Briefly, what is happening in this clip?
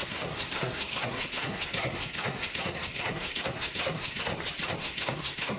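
Aerosol can dome and cone making machine running: a fast, even clatter of repeated strokes over a steady mechanical hum, the clatter easing into a more even hum with a high hiss in the later part.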